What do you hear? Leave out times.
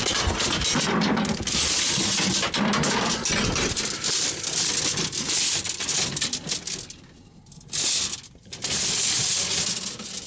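Rummaging through shelves of coiled pilot tubing and loose metal fittings: coils shifted and pulled, parts clinking, rattling and scraping.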